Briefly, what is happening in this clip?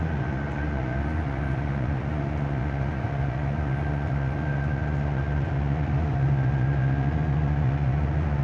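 Stagecoach Gold bus heard from inside the passenger saloon while under way: a steady low engine drone with road and tyre noise.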